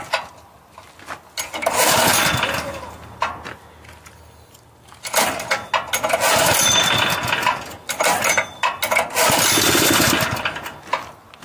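Honda GX160 single-cylinder engine being pull-started with its recoil starter, turning over in three loud spells of a second or two each without staying running. The owner suspects weak valve springs and a needed valve job.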